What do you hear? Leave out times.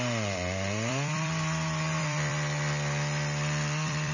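Husqvarna 1100 CD two-stroke chainsaw idling.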